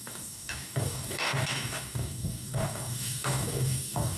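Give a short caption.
Minced lemongrass, garlic and shallot sizzling in hot oil in a nonstick frying pan, stirred with a wooden spatula that scrapes and taps against the pan many times, irregularly. A low steady hum runs underneath.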